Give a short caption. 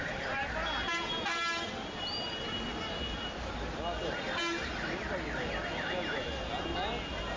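A large outdoor crowd of marchers, many voices shouting and chattering at once.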